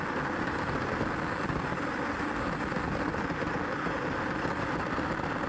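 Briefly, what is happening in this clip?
RC car running over pavement.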